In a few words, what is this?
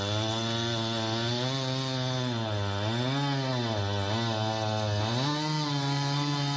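chainsaw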